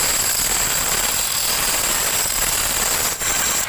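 A turning tool cutting the face of a large wooden platter spinning on a wood lathe: a steady hiss of shavings with a thin high whine, breaking off briefly twice near the end.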